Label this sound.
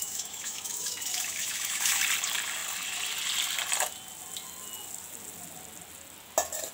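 pouring liquid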